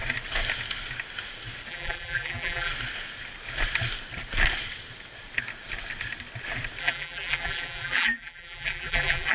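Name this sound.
skis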